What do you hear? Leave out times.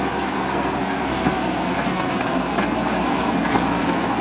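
Diesel engine of an amphibious long-reach excavator running steadily under load while it digs.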